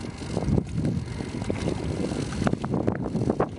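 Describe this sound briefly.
Wind buffeting the microphone.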